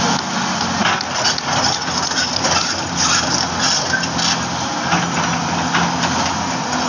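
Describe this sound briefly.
Tracked hydraulic excavator's diesel engine running steadily as the machine moves on its crawler tracks, with a few short rattles along the way.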